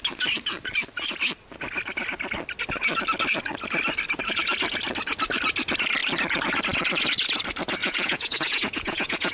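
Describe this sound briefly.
A brood of black stork nestlings begging for food all together in a continuous, rapid raspy chatter while an adult feeds them at the nest.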